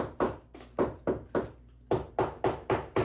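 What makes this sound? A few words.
hammer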